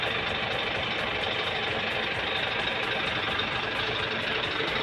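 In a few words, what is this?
truck engine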